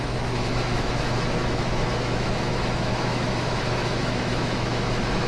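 Steady rushing noise with a low, even hum, typical of a commercial kitchen's ventilation or exhaust fan running.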